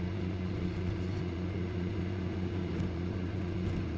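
Honda Gold Wing GL1800's flat-six engine at a steady cruise: an even, low hum with wind and road noise.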